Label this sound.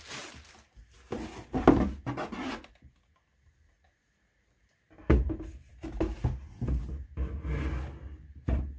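packaging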